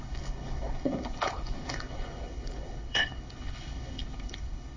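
Soft eating and mouth sounds with small clicks, then, about two and a half seconds in, drinking glasses clink once with a brief ring.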